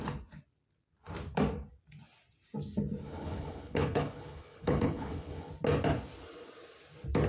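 A pipe sliding and scraping in the round hole of a wooden fuigo box bellows, with about half a dozen sharp knocks of the pipe against the wooden box.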